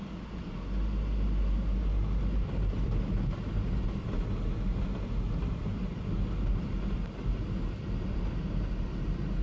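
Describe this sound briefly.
Vehicle driving over rough stubble-field ground, heard from inside the cab.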